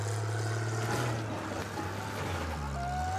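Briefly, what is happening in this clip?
Road roller's diesel engine running steadily.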